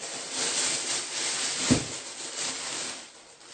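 Tissue paper rustling and crinkling as it is pulled and lifted out of a boot box, with a single soft thump about one and a half seconds in.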